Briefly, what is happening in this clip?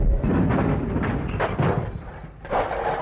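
Tram running with a steady whine over a low rumble.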